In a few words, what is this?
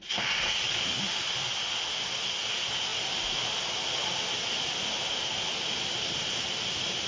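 pressure cooker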